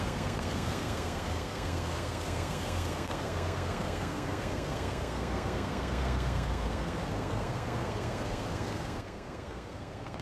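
Steady rushing noise of the swollen Delaware River in flood, with gusts of wind buffeting the microphone. About nine seconds in the sound turns quieter and duller.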